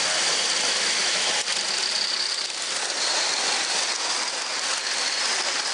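Live steam locomotive and its freight cars running past close by, a steady rushing clatter of steam exhaust and wheels rolling on the rails.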